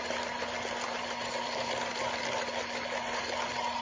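Electric hand mixer with a wire whisk attachment running steadily, beating butter, cream cheese, egg and vanilla into cookie dough in a glass bowl.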